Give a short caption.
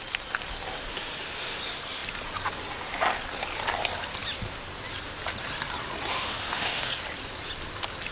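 Hand squelching and slapping through thick chocolate cake batter in a large metal basin.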